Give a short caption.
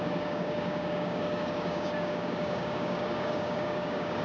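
Steady drone of a river ship's engine heard on board: an even rushing noise with a constant hum that does not change.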